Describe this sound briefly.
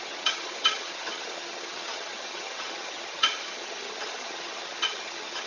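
Mechanical level-crossing warning bell (Läutwerk) being struck at irregular intervals, some strokes in close pairs, each a short ringing clang. Fainter strikes fall between them, over a steady hiss.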